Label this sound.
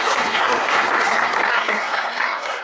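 applause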